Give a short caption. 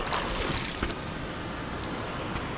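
Steady rush of wind and water around a small boat on open water, with a few faint knocks.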